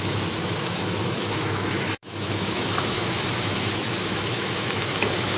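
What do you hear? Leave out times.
Chopped okra, onion, tomato and green chillies sizzling steadily in hot cooking oil in a non-stick kadhai.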